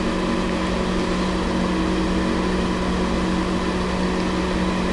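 Steady background hum with an even hiss: room tone with no distinct sound events.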